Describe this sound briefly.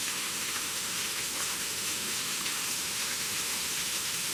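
Small waterfalls.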